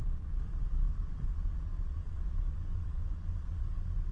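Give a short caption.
Scania CN280UB city bus heard from inside the cabin while under way: its 9.3-litre Scania DC9 five-cylinder diesel and the road noise give a loud, steady low rumble.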